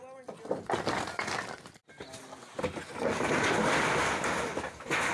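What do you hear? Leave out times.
Manual demolition of corrugated metal sheet fencing.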